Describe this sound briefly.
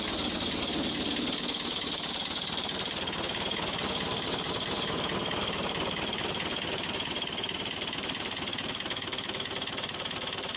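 Fordson Power Major tractor's four-cylinder diesel engine idling steadily, heard close up, with a fast even firing beat.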